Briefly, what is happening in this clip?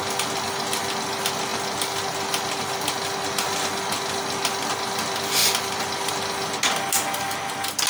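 Canon MP287 inkjet printer running its automatic printhead cleaning cycle, which it does after an error has been cleared.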